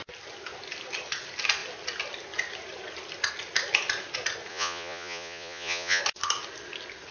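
Czechoslovakian wolfdog puppies chewing raw whole quail: irregular wet clicks, smacks and small crunches of bone and flesh. A short steady hum is cut off under half a second in.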